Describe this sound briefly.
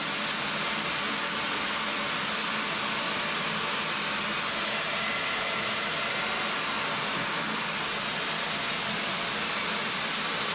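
A few light knocks as the tool is handled on the bench.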